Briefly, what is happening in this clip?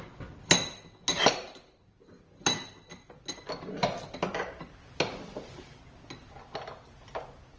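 Metal clinks and knocks from working a bench vise and handling a steel belt-lacing tool: the vise handle being turned and the tool's parts clanking against the vise. The clanks are scattered and irregular.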